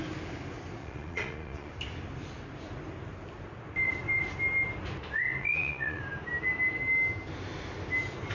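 A person whistling a short tune, a few high held notes with quick slides between them in the second half, over a low steady hum. A sharp click comes about a second in.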